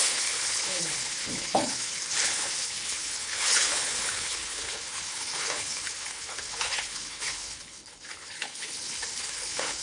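Crab, prawns and squid sizzling in a hot wok just after a splash of water has gone in, while a spatula scrapes and taps against the wok in stir-frying. The sizzle is loudest at first and dies down over the next several seconds.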